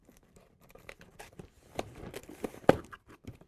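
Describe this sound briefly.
A corrugated cardboard shipping carton being torn open by hand: packing tape tearing and stiff flaps rustling and scraping.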